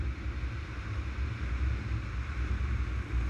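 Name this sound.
dog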